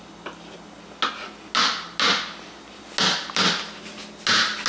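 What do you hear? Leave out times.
Kitchen knife chopping through tofu and striking a plastic cutting board: about a dozen sharp knocks at an uneven pace.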